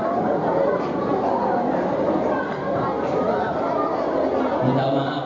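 Chatter of many people talking at once in a large hall, voices overlapping with no single clear speaker.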